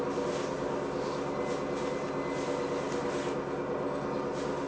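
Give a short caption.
Steady hum of an electric commuter train heard from inside the carriage as it pulls slowly away from a stop, with several steady tones running through it. A short louder rush of noise opens the sound.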